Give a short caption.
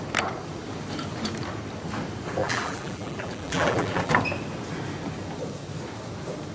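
A room of people sitting back down: chairs shifting with scattered knocks and thumps.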